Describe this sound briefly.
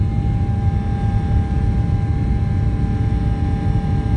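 Boeing 777-300ER's GE90-115B turbofan engines at takeoff thrust, heard from inside the passenger cabin: a loud, steady deep rumble with a steady high whine over it, through the takeoff roll and the climb after liftoff.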